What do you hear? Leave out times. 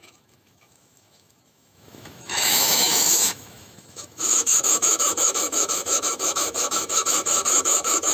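Hand file rasping back and forth across the steel blade of an old pocket knife in fast, steady strokes, filing down the corroded surface.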